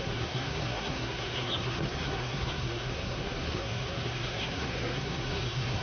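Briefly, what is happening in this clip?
A brood of Muscovy ducklings peeping: many short, high peeps scattered throughout.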